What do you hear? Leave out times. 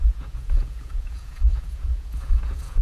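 Running footfalls picked up through a head-mounted camera.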